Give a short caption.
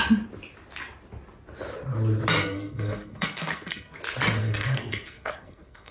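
Cutlery clinking and scraping against plates and bowls during a meal, in irregular knocks.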